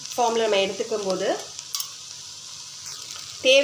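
Chopped mixed vegetables frying in butter in a nonstick pan, a quiet steady sizzle, with a woman's voice speaking briefly about half a second in and again near the end.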